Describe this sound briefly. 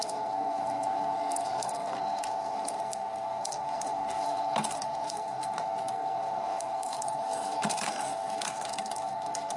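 Maja flake ice machine running with a steady whine, over irregular crackling and clicking as ice is scraped off the freezing drum and the flakes break and fall.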